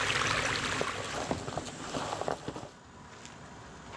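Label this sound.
insects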